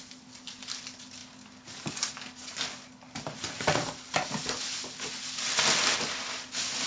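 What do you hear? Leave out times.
Packaging rubbish being stuffed into a bag: faint, irregular rustling and crinkling of plastic and paper in several separate bursts, over a steady low hum.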